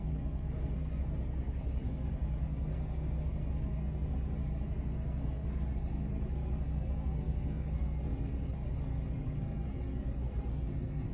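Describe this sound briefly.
Scania DSC9 six-cylinder diesel of a Scania L94UB city bus running, heard from inside the passenger cabin: a steady low engine drone over road noise. Its pitch dips and comes back up a couple of times.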